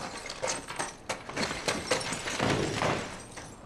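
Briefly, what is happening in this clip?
A fight in a wrecked room.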